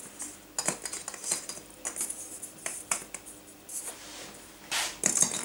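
Christmas baubles clicking and knocking against one another as they are set in place by hand, a scatter of light knocks with a louder cluster near the end.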